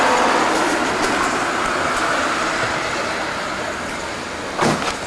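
Steady rushing noise that slowly fades, then a door slamming shut about four and a half seconds in, followed by a few lighter knocks.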